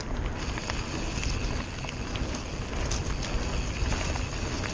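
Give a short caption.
Mountain bike ridden fast down a dirt forest trail: knobby tyres rolling and crackling over dirt, leaves and roots, with the bike rattling over bumps and a few harder knocks.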